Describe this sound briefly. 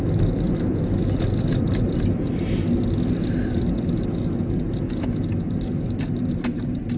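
Steady low rumble of a car heard from inside the cabin, with scattered light clicks and rattles over it.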